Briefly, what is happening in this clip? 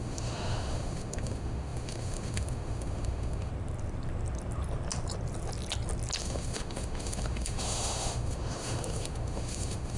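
Bare hand mixing rice with palak paneer (spinach curry with paneer cubes): soft, wet, sticky squishes with small clicks and smacks.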